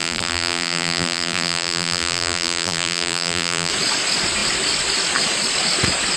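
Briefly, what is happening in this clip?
A steady, high-pitched chorus of many grass insects singing together, with a few faint clicks.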